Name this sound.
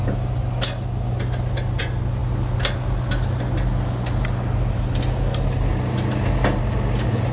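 diesel engine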